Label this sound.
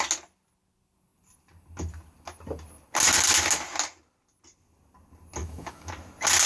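impact wrench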